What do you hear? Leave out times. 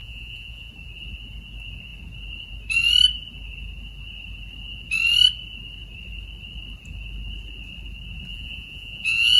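Animal calls in woodland: a steady high-pitched trill continues throughout.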